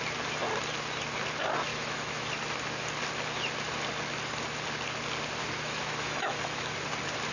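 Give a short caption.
Steady rain falling, with chickens feeding close by: a few brief clucks and several sharp taps.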